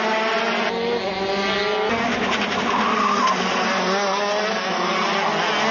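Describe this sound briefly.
Several racing karts' two-stroke engines running at high revs, their pitches rising and falling as they corner and pass.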